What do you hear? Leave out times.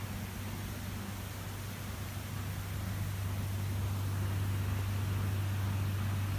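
Christ Genius Vitesse rollover car wash running: rotating brushes and water spray hiss over a car.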